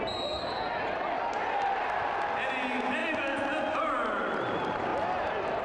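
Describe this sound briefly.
Basketball bouncing on a hardwood court during live play, over continuous arena noise with voices.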